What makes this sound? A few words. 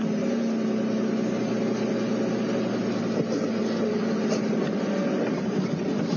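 vehicle engine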